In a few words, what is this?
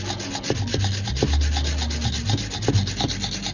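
window gasket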